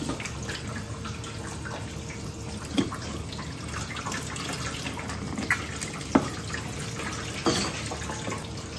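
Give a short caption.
Water running from a tap into a stainless steel kitchen sink, a steady hiss. A few sharp knocks of a knife against a wooden cutting board break through it as a fish is filleted.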